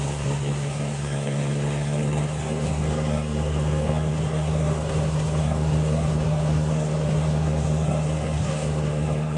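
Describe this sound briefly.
Engine of a Berti E-Trail remote-controlled tracked flail mulcher running steadily under load while the flail rotor shreds grass and scrub. Its pitch steps to a new steady level a few times.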